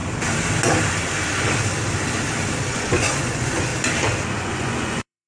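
Mint leaves frying in oil in a kadai with a steady soft sizzle as a spatula stirs them. The spatula clacks sharply against the pan about a second in and again at about four seconds.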